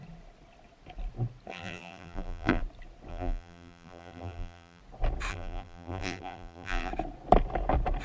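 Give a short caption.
Underwater sound picked up by an action camera mounted on a speargun.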